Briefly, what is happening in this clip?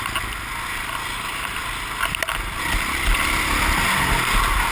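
Motocross bike engine heard on board while racing over a dirt track, rising and falling with the throttle, with wind on the microphone and scattered sharp knocks from bumps and flying dirt.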